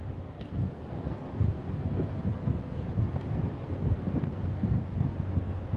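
Wind buffeting the microphone in uneven gusts, over a low steady hum from the sand barge's engine.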